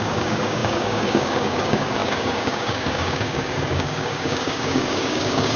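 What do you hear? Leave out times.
Model trains running around oval track.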